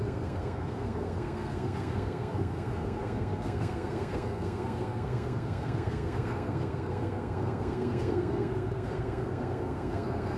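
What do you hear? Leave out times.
1960 Duewag GT8 tram heard from inside the car as it gets under way and runs along the track.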